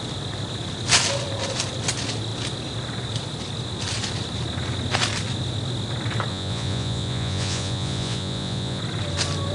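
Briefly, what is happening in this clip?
Insects trilling in one steady high note in the woods, with a few sharp clicks and crackles scattered over it.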